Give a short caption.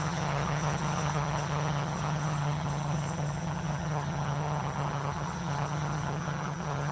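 Antonov An-26's twin turboprop engines running with a steady drone.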